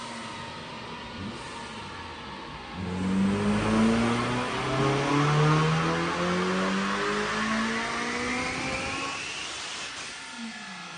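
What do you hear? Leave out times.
Supercharged Honda Civic FN2 Type R four-cylinder (K20) engine on a rolling-road dyno. It runs at light load.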